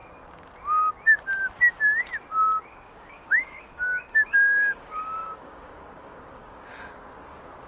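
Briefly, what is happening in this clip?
A woman whistling a calling tune of short notes, some sliding up or down, in two runs.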